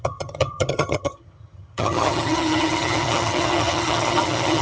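A quick run of sharp clicks and knocks, then about two seconds in an electric blender switches on abruptly and runs at a steady speed, whipping a liquid mix of eggs, sugar and oil.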